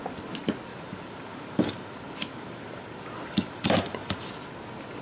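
Hands handling a roll of red-liner double-sided tape and a paper cutout: a few scattered soft clicks and taps, the loudest about three and a half seconds in.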